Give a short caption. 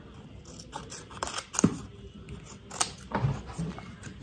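Small scissors snipping a piece of paper: a string of short, irregular snips, quiet and close.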